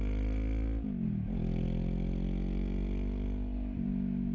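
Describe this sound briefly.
Honda CB500X parallel-twin engine heard close at its LeoVince LV10 slip-on exhaust.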